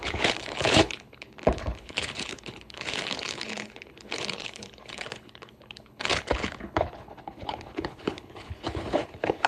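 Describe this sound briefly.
A frozen dumpling box and its plastic bag being torn open and handled, in many irregular crackles and rustles.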